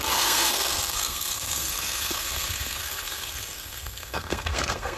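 Grass seed pouring from a plastic sack into a plastic basin: a steady hissing rattle that starts sharply about a quarter second in and slowly gets quieter.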